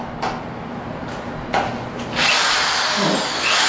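Ingco 650 W corded impact drill run free in reverse with no bit fitted. A few light clicks come first, then about two and a half seconds in the motor starts suddenly with a high whine that falls in pitch as it slows. It is triggered again about a second later and winds down once more.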